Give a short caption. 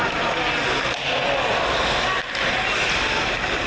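Ice hockey rink sound: indistinct voices calling and chattering over the scraping of skates on the ice.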